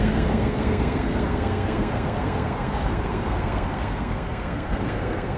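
Road traffic noise: a steady low rumble and rush of passing vehicles that eases a little over the seconds.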